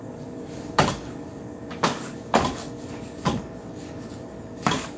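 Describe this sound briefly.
Rattan ring knocking against the forearms and wrists during ring drills.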